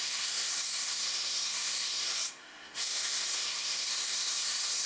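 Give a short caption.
Aerosol can of spray adhesive hissing steadily as it sprays.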